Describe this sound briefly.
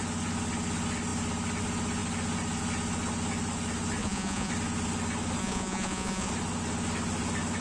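Boat engine running steadily at a constant speed, with a level low hum and no change in pitch.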